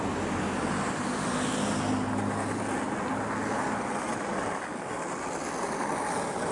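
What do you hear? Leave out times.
Southern Class 377 Electrostar electric multiple unit running on the line, a steady loud rumble of wheels on rail.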